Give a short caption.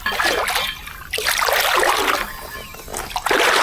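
Legs wading knee-deep through shallow swamp water.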